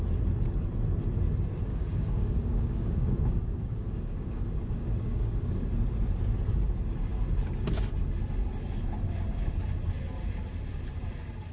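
Car on the road: a steady low rumble of engine and road noise. A single sharp click comes about seven and a half seconds in, and the rumble drops off near the end.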